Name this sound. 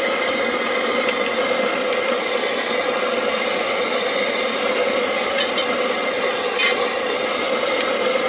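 oil burner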